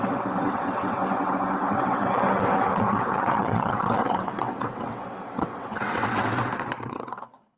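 Electric hand mixer running steadily, its two wire beaters churning a thick cream mixture in a glass bowl, with a few sharp clicks of the beaters against the glass. The motor cuts off near the end.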